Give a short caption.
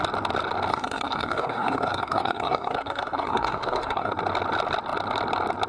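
Dryland mushing rig pulled at speed along a dirt track by two dogs: a steady, loud rolling and running noise with wind on the microphone, unbroken throughout.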